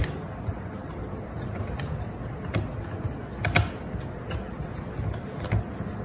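Scattered faint clicks and ticks as a round-headed metal screw is turned by hand on the side of a wooden Erica folding loom. The screw is being turned all the way in so that the loom locks open and cannot fold.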